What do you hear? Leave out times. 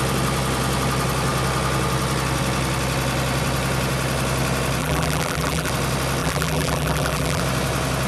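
Isuzu six-cylinder turbo diesel of a 1985 GMC W7R042 refuse truck running steadily at idle, driving the PTO while the dual-ram hydraulic hoist raises and lowers the roll-off bed.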